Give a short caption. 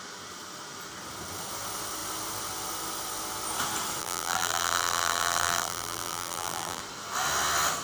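Industrial overlock sewing machine running in short bursts.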